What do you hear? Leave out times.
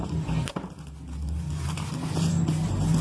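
Clear plastic shrink-wrap being torn and crinkled off a cardboard tool-set box, with rustling and sharp handling clicks.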